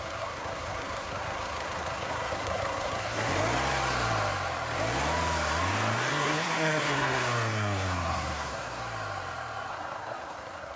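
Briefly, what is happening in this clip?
Jaguar F-Pace's 2.0-litre four-cylinder turbodiesel idling and being revved.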